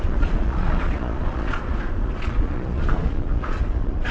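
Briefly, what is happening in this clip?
Footsteps on icy cobblestones, walking carefully downhill at a steady pace, each step a short gritty crunch, over a low steady rumble.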